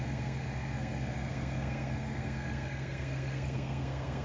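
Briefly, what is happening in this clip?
A large engine running steadily with a constant low drone.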